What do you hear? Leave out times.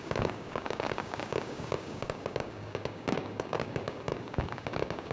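Aerial fireworks display.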